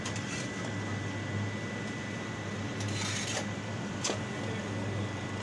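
Steady mechanical hum of a running machine. Over it come a few scrapes and knocks of a shovel digging thick grease sludge out of a septic tank, with a longer scrape about three and a half seconds in.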